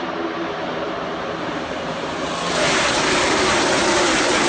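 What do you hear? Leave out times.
A pack of NASCAR Cup Series stock cars with V8 engines at full throttle on a restart.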